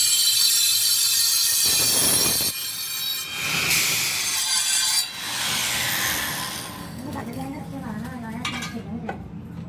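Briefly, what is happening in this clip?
Handheld angle grinder pressed against a steel tractor wheel rim turning in a lathe: a loud hissing grind with a high whine.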